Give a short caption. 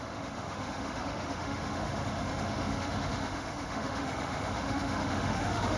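British Rail Class 03 diesel shunter's Gardner eight-cylinder engine working hard as it pulls away with a train of coaches.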